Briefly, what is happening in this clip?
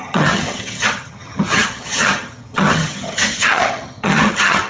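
Steel drywall knife scraping and spreading setting-type joint compound (hot mud) across a wall.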